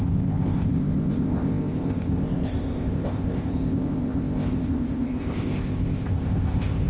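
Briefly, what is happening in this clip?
Steady low rumble and hum of a supermarket: a shopping cart rolling on the hard floor beside open refrigerated display cases, with a held hum running under it and a few light clicks.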